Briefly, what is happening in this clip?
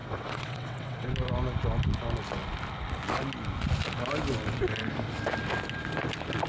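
Men talking in low voices, not close to the microphone, with scattered sharp clicks and knocks throughout.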